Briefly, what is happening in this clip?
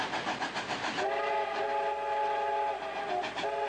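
Triple-headed steam locomotives (Nickel Plate Road 587 and Norfolk & Western 611 and 1218) working a freight train, their exhaust a rapid, continuous chatter of beats.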